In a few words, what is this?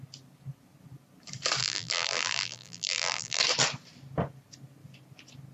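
card pack wrapper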